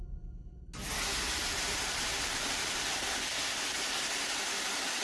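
A low rumble, then from about a second in a steady hiss of radio static from a Spirit Box SB-11 sweeping the radio band, with no voice coming through.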